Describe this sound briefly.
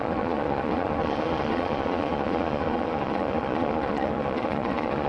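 British Rail Class 52 'Western' diesel-hydraulic locomotive D1013 working its twin Maybach engines as it moves past.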